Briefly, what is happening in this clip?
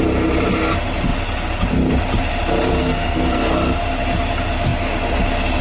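Wood lathe running with a steady motor whine while a tool is worked against the spinning wooden honey-pot blank. There are several short passes of louder scraping.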